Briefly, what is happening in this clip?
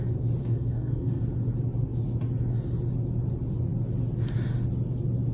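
Graphite pencil lightly sketching on drawing paper.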